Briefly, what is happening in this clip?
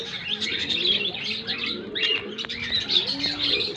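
Many small aviary birds chirping and tweeting without a break, with low, repeated cooing notes running beneath, like a dove's.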